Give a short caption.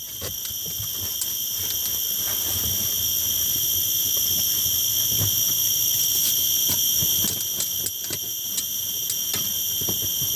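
Steady, shrill insect drone, several high tones held together.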